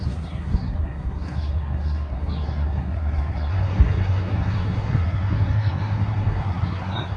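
Songbirds chirping in short high calls, a few early on and a cluster near the end, over a steady low hum of outdoor background noise.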